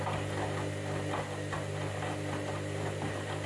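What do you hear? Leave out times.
Candy Grand'O Vita front-loading washing machine turning its drum during the wash cycle: a steady motor hum with irregular light clicks and taps as the wet load tumbles.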